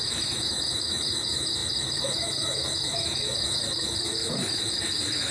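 Crickets chirping in a steady, high, fast-pulsing trill. A man's voice is heard briefly near the end.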